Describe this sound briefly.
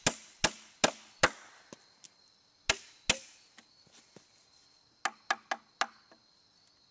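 Hammer driving nails into a pine 2x4 by hand.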